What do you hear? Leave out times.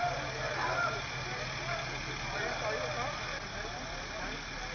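Fire engine engines idling as a steady low hum throughout, under indistinct voices of people talking.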